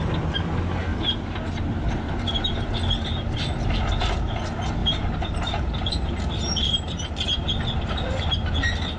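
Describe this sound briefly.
Heavy diesel engines of Caterpillar crawler excavators and a dump truck running with a steady low drone.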